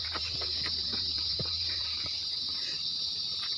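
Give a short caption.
A steady high-pitched drone of forest insects, with footsteps on a dirt trail strewn with dry leaves.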